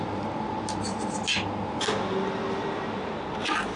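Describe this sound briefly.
Steel knife blade scraping and clicking against the rim of a metal pan as it is run around the edge of raw minced-meat filling. The scrapes and clicks come in quick clusters.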